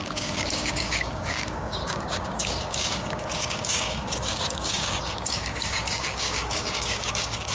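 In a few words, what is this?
handling rustle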